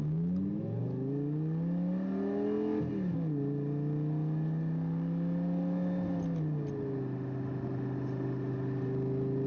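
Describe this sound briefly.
Lamborghini 5.2-litre V10 heard from inside the cabin, accelerating hard.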